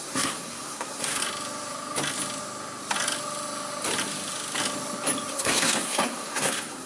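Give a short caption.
Automatic chain-making machine running: a steady mechanical hum under repeated sharp metallic clacks as its tooling forms steel chain links. The clacks come in irregular clusters.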